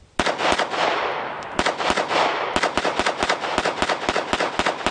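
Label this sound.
carbine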